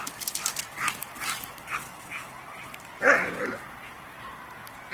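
Two large dogs at rough play: a run of quick clicks and short yips, then two loud barks, one about three seconds in and one near the end.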